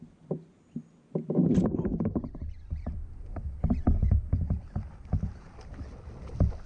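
Knocks and bumps of gear against a plastic fishing kayak's hull as the angler handles his rod and paddle. A few isolated clicks come first; about a second in, a low rumble starts under a run of sharp knocks.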